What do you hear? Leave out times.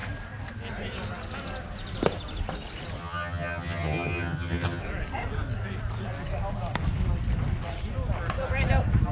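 Open ball-field ambience: distant voices of players and spectators.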